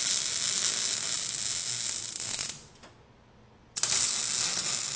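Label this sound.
welder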